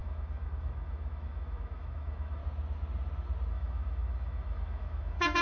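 Class 67 diesel locomotive approaching, a low rumble slowly growing, then two quick toots of its horn close together near the end.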